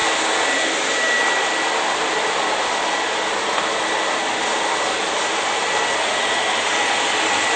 vacuum cleaner, loft - vacuum cleaner, loft, cologne, volksgartenstr.10
vacuum cleaner, indoor recording, 1998. - project: "hasenbrot - a private sound diary"